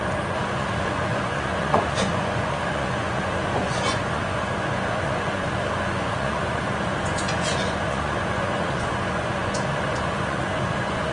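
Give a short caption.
A kitchen knife slicing konjac on a plastic cutting board, heard as a few soft, widely spaced taps.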